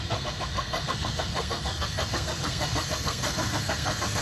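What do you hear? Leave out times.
Saddle-tank steam locomotive working a goods train: fast, regular exhaust chuffs that grow steadily louder as it approaches.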